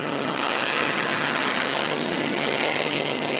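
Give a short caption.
Outboard motors running hard at high, steady revs during a RIB's acceleration run. Rushing water and heavy wind on the microphone come with it.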